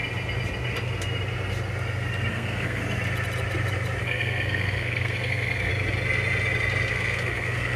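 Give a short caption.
Model train locomotive running while it switches freight cars.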